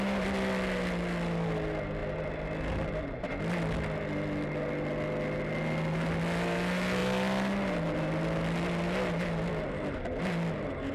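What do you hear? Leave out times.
A Porsche 996 Cup race car's flat-six engine running hard, heard loud from inside the cockpit. Its pitch climbs and falls several times as the car accelerates and slows through the corners.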